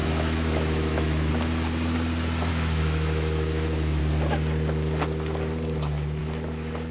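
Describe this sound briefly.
Jeep Wrangler Rubicon's engine running at a steady low speed as it crawls over rock, with occasional sharp clicks of rock under the tyres.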